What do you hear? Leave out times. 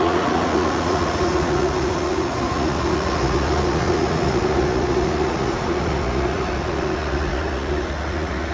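Diesel push-pull commuter train pulling out past the platform, its rear locomotive pushing: a steady engine hum over wheel and rail rumble that fades as the train moves away.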